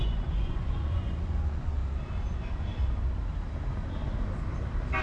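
Low, steady rumble of a vehicle moving slowly through city street traffic, heard from inside with the window open. A short pitched sound, a horn or a call, cuts through near the end.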